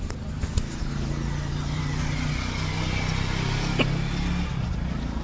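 A motor vehicle's engine running steadily, a low hum under a wide hiss. A few clicks come near the start, and one sharp click comes about four seconds in.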